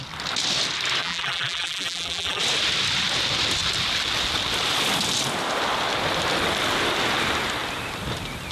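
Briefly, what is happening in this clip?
Small waves breaking and washing over a shingle beach.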